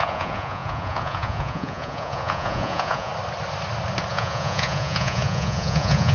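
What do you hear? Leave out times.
Twin Merlin V12 engines of a de Havilland Mosquito running with the landing gear down, a steady drone that grows louder as the aircraft comes closer.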